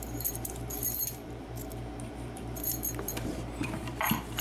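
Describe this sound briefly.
Small metallic clicks and clinks of a Trelock euro cylinder lock and its keys being handled: a key worked into the cylinder and the keys on their ring jingling, over a steady low hum.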